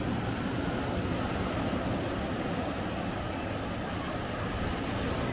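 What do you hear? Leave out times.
Sea waves washing on the shore with wind on the microphone: a steady rushing noise, heaviest in the low end.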